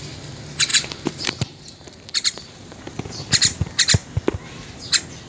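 Young myna giving short, harsh squawks, singly and in quick pairs at irregular intervals. The loudest pair comes about three and a half seconds in.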